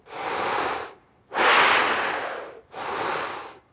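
A man breathing deeply in and out through an open mouth and throat: a run of unpitched breaths about a second each, louder and softer ones taking turns, with short pauses between. It is a brass player's diagonal bellows breathing exercise, moving a lot of air with little pressure.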